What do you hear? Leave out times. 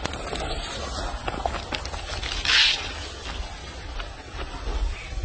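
Dried corn kernels pouring from a sack onto a dirt road, a steady rattling hiss.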